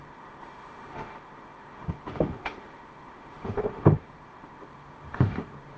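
Irregular clicks and clunks of tools being handled while a measurement is taken, in four small clusters, the loudest about three and a half seconds in, over a steady low hum.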